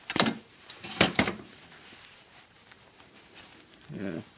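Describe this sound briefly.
Hand snips cutting and popping copper tubing off an air-handler's copper radiator coil.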